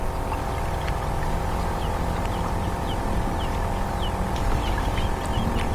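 Wind rumbling on the microphone over a faint steady hum, with a bird giving a run of short, high, falling chirps from about one and a half seconds in.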